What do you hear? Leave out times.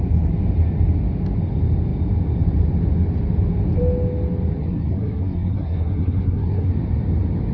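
Steady cabin noise inside an Airbus A320 on descent: a deep, even rumble of the engines and airflow through the fuselage.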